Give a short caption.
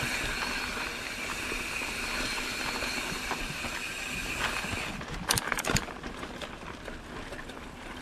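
Bicycle being ridden on a trail: steady riding noise.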